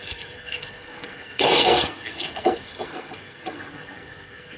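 A steel spoon clinking and scraping on a glass plate as fried beef is served. A sudden loud short burst comes about one and a half seconds in, with a couple of smaller knocks just after.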